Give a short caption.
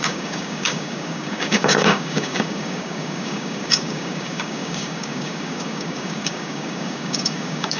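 Small metal parts handled and set down on a workbench.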